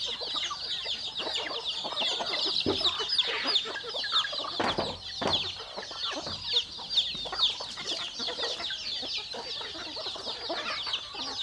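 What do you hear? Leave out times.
A flock of chickens at feed: dense, continuous high peeping of chicks with hens clucking underneath.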